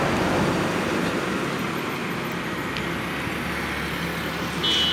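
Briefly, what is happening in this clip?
Road traffic on the highway below.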